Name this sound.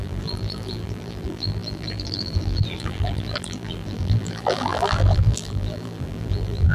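ambience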